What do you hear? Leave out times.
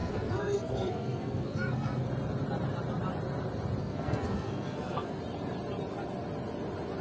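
Steady engine and road noise inside the cabin of a moving tour bus, with indistinct voices over it.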